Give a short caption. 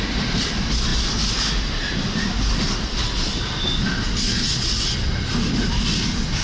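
Container wagons of a freight train passing close by: a steady heavy rumble with wheels clacking over rail joints and a few brief high wheel squeals.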